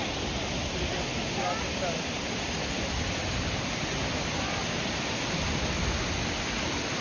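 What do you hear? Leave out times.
Steady rush of waterfalls cascading into a lake.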